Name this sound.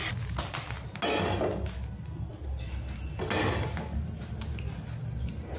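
water sizzling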